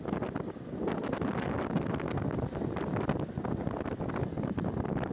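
Loud wind buffeting the phone's microphone on a moving ship's stern, over the rush of the ship's churning wake.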